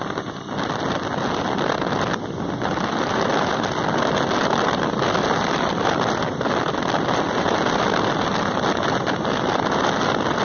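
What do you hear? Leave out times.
Riding noise recorded on a moving motorcycle.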